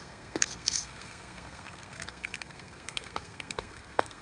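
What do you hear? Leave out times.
Several cats eating dry kibble: faint, irregular crunching and clicking as they chew.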